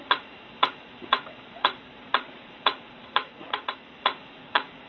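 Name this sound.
metronome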